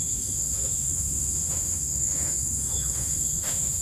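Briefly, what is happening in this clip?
Steady high-pitched drone of insects, like crickets, in tropical forest.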